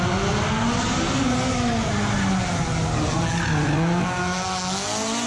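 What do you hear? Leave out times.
A car's engine revving up and easing off again and again as it is driven hard through a cone slalom.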